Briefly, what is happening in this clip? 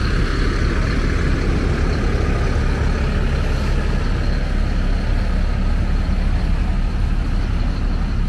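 Steady low rumble of a snowbound city street with traffic.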